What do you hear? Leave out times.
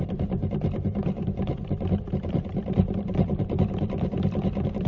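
Instrumental passage of a live solo concert recording with no singing: a dense run of fast, closely spaced strokes over steady low sustained notes.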